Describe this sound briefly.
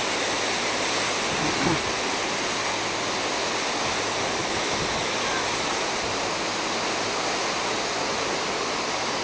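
Steady rushing of sea water and wind heard from a ship at sea, with a faint low steady hum underneath.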